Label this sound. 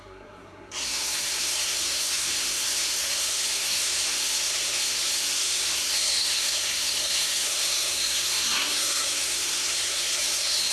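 angle grinder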